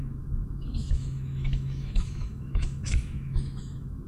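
White paperboard tuck box being opened by hand: the card scrapes and creaks, with several sharp clicks as the tucked flaps are pulled free. A low steady hum runs underneath.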